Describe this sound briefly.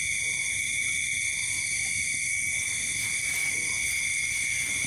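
A steady night chorus of crickets and other insects, several high pitches layered without a break.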